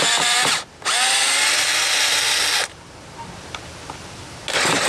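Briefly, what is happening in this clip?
Cordless drill/driver backing the screws out of a cleat on an RV's side wall, running in bursts.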